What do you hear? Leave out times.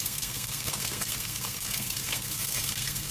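Fried rice sizzling in a hot pan.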